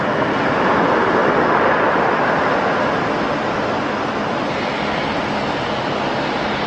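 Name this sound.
jet engine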